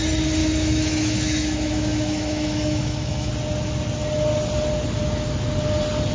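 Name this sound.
freight train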